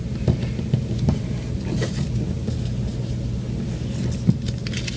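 A sheet of origami paper being folded and creased by hand: scattered soft crinkles and taps over a steady low hum, with a short run of crackling near the end.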